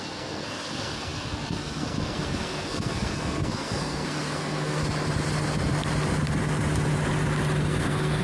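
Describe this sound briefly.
Wind noise on the microphone.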